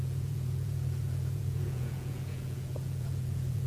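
A steady low hum, unchanging, in a pause between spoken lines.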